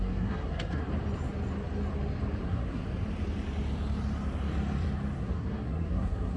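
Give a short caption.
Diesel engines of a Caterpillar 313C hydraulic excavator and a small crawler bulldozer running steadily, swelling several times as the machines work under load.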